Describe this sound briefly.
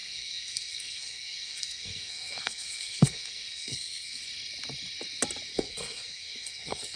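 Crickets chirring steadily, with scattered knocks and clinks as glass canning jars of tomatoes are handled and set into a large pot of hot water for canning.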